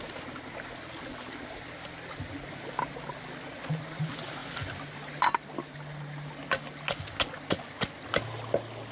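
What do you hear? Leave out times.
Stream water trickling steadily over rocks.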